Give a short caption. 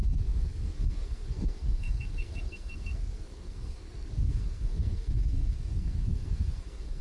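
Wind buffeting the microphone of a handheld camera.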